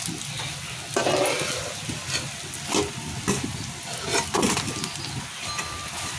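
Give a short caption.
Colocasia-leaf rolls frying in oil in a kadhai, with a quiet, steady sizzle. Several sharp clinks and scrapes come from a metal spatula against the pan as the fried pieces are lifted out.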